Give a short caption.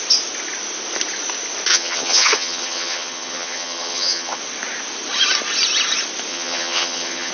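Steady high-pitched drone of insects.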